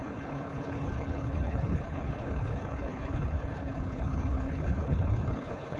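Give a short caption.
Hi-rail truck's diesel engine running.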